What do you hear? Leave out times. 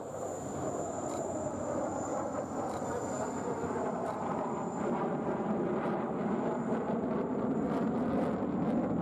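B-1B Lancer bomber's four turbofan jet engines during a low flypast: a loud, continuous jet roar that builds slightly.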